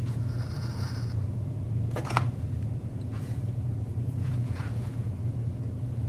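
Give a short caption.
Hand-stitching leather with a curved harness needle: thread drawn through the stitching holes with a brief zipping hiss, and a few short scrapes and ticks of the needle, over a steady low hum.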